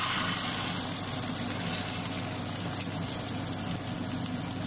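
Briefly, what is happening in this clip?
Egg frying in a pan with a steady sizzle.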